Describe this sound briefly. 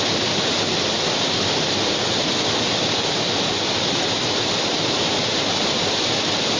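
The Rhine Falls, a 150 m wide river waterfall: masses of whitewater pouring over and churning below it, a steady, unbroken rush of water with a hiss strongest in the upper range.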